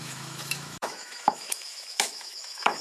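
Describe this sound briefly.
Cleaver chopping mutton and bone on a wooden chopping block.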